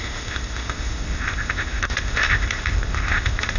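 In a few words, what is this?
ice skates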